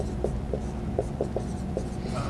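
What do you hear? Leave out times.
Dry-erase marker writing on a whiteboard: a series of faint, short strokes as letters are written, over a steady low room hum.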